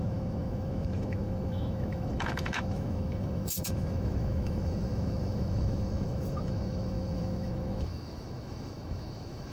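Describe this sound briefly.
A few sharp clicks from a metal butane gas canister being handled and fitted to a brass connector.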